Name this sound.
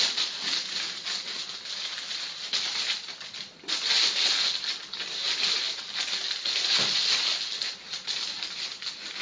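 plastic bag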